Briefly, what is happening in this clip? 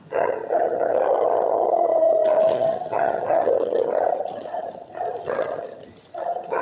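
Dogs barking in irregular bouts, with a few longer drawn-out calls and short lulls in between.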